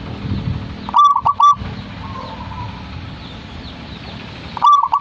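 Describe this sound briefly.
Zebra dove (perkutut) cooing.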